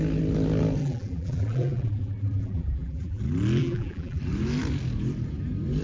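Mega mud truck's engine held at high revs, dropping off about half a second in, then blipped in a series of short revs that each rise and fall. The truck has broken its rear axle.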